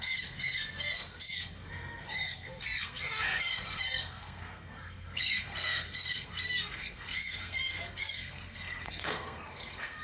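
Meyer's parrot calling: runs of short, high, squeaky calls, about three to four a second, broken by brief pauses. A single sharp click comes near the end.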